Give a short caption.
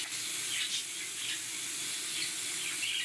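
Electric drive motors and plastic gear trains of a Lego Technic tracked robot running steadily, a hissing whir with scattered small clicks from the gearing and tracks. It starts abruptly.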